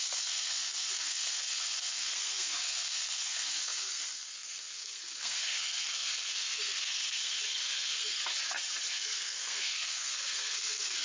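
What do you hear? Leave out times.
Chopped garlic frying in hot oil in a pan.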